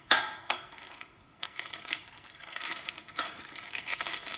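Crinkly ice cream wrapper being handled and crackling in a run of sharp bursts. The loudest burst comes about a third of a second in, and the crackling grows denser in the second half.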